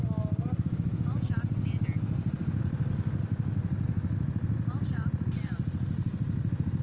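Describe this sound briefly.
A Yamaha Aerox scooter running steadily.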